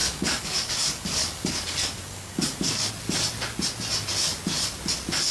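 Felt-tip marker writing on flip-chart paper: faint, in many short separate strokes as an equation is written out.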